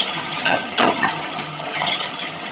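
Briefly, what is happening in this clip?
Mechanical power press striking steel wrench parts.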